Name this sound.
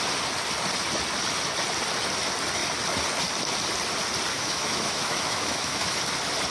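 river rapids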